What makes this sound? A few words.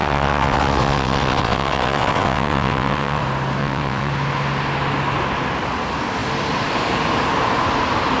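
diesel locomotive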